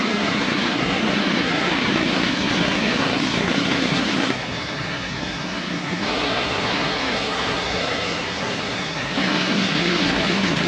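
Steady drone of grain-loading machinery running, a portable grain auger and its engine, with a broad hiss. The sound drops and jumps abruptly a few times: about four and a half seconds in, a second and a half later, and near the end.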